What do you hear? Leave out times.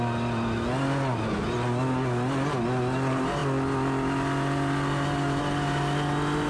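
Honda Ridgeline Baja race truck's twin-turbo V6 heard from inside the cab at high speed on dirt. The engine note rises and falls repeatedly with throttle and gear changes.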